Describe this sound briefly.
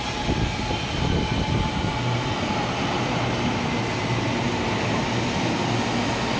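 CSR Zhuzhou six-car LRT train pulling into the station and slowing, a steady electric hum with a whine that falls in pitch as it slows.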